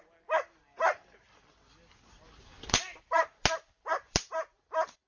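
Rottweiler on a back tie barking at the helper in defense work: short, repeated barks, three near the start and then a quicker run of about two a second after a short pause. Three sharp cracks come in among the later barks.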